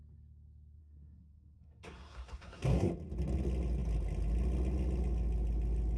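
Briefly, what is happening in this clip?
Supercharged LS3 V8 of a 2009 Corvette, breathing through longtube headers, a catless midpipe and Corsa Sport mufflers.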